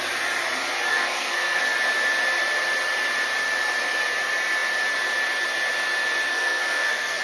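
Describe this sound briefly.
Rotating 3-in-1 hot-air brush running steadily: a loud even rush of air with a thin high whine.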